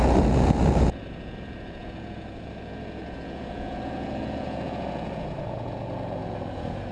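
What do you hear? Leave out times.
Paramotor engine running steadily close up.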